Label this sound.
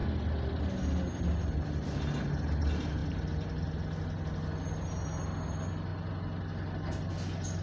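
bus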